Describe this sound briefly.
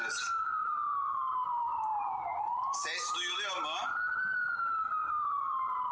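Emergency vehicle siren wailing.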